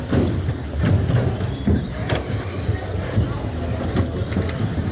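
Electric short-course RC trucks racing on a carpet track: a string of sharp knocks and clatters, about seven in five seconds, as the plastic-bodied trucks bounce, land and hit things, over a steady hall hum.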